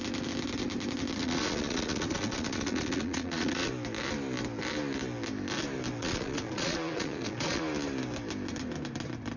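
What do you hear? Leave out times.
Motorcycle engine running.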